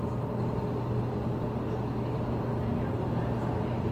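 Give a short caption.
Concrete mixer truck's diesel engine running steadily with a constant low hum as the truck creeps forward.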